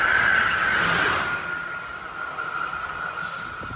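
Amtrak Acela Express high-speed trainset rushing past at speed, with a steady high-pitched whine. The whine dips slightly in pitch, and the rush drops off about one and a half seconds in as the last cars go by, leaving a fainter whine as the train moves away.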